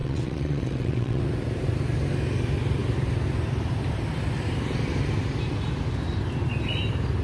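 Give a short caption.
Street traffic, mostly motorbikes with a few cars passing on a city road: a steady low rumble of small engines and tyres.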